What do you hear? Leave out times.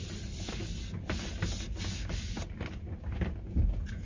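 Cloth rubbing Danish oil into a wooden board.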